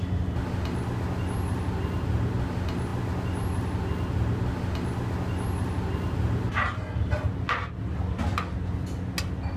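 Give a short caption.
Steady low rumble and hum from a large cooking burner under a big pot of dum biryani.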